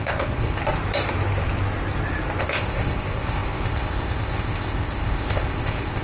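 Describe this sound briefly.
String beans and shrimp cooking in a non-stick pan with a steady sizzle, tossed with two wooden spatulas that knock and scrape against the pan.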